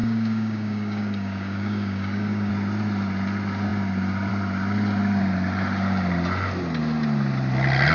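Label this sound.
buggy engine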